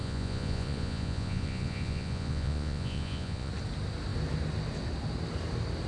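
Steady low rumble of city street background noise.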